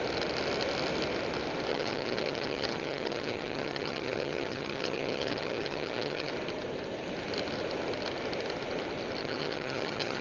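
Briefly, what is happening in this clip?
Buell 1125R motorcycle's 1125 cc V-twin engine running at a steady cruise, mixed with wind rush and tyre noise, heard from a camera mounted on the bike.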